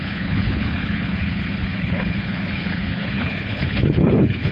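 Tracked excavator's diesel engine running steadily, with a faint thin high whine over it; louder low rumbles come in near the end.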